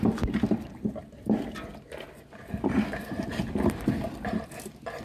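Dog gnawing and crunching on a large raw meaty bone, with irregular sharp cracks and knocks as its teeth work the bone.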